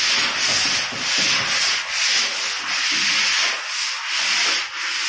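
Whiteboard being erased by hand, a steady run of rubbing back-and-forth strokes across the board's surface.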